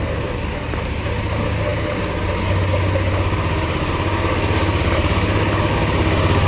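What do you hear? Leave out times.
Small truck with an aerial work platform driving slowly up and past.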